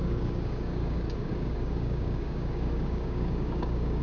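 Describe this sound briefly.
A 3.5-ton Rheem heat pump outdoor unit running steadily in heating mode, its compressor and fan giving a constant low hum.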